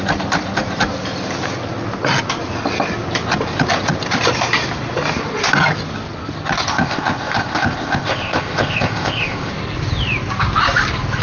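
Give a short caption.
Large kitchen knife chopping red chillies and herbs on a round wooden chopping block.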